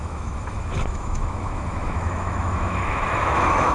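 Wind buffeting a handheld camera's microphone on a moving bicycle, with a few sharp rattling clicks about a second in. A rushing noise swells near the end.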